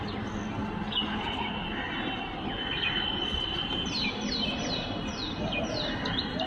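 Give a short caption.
Birds chirping in long runs of short, quickly falling high notes, over faint outdoor background noise.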